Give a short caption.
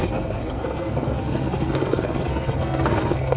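Axial SCX10 II rock crawler's brushed 35-turn motor and geartrain running at low speed as the truck crawls over rock, a steady low hum.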